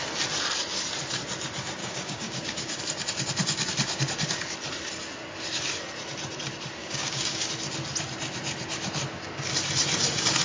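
Toothbrush bristles scrubbing old thermal paste off a bare laptop CPU die wet with isopropyl alcohol: a dry, rasping rub in quick back-and-forth strokes, easing off briefly twice.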